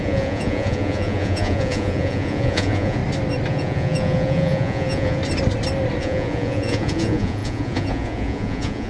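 Case Maxxum 125 tractor running under load, heard inside the cab while it pulls a stubble cultivator: a steady engine rumble with a wavering whine over it and scattered rattles and clicks. The whine drops away and the engine eases off a little near the end.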